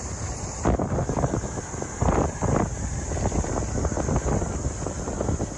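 Wind buffeting the microphone of a motorcycle rider's camera while riding, over the bike's running noise, with strong gusts about a second in and again around two and a half seconds in.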